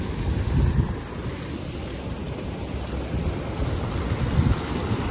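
Fountain water splashing steadily as jets arc from dog statues' mouths into the basin, with low rumbles of wind on the microphone twice.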